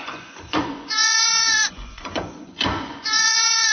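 Goat bleating twice, two long even-pitched bleats about two seconds apart, each coming as the engine is turned over by hand with a wrench; sharp metal clicks from the wrench fall between them.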